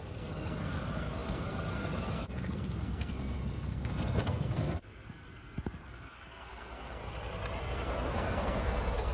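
1920 Ford Model T's four-cylinder engine running while the car drives, first heard from the driver's seat. The sound changes abruptly twice, then grows steadily louder from about five and a half seconds in.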